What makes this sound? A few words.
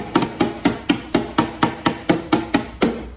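hammer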